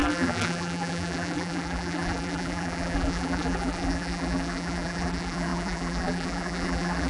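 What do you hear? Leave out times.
Great Planes Slow Poke RC model airplane's engine running steadily, heard close up from on board the aircraft.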